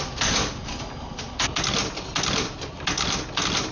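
Old ex-US Army embossing machine stamping characters into a metal tag: a run of sharp mechanical clacks, about two a second, each with a short ringing tail.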